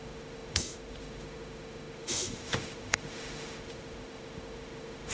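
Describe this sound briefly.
Small electric motors of a homemade Arduino robot whirring in short spurts.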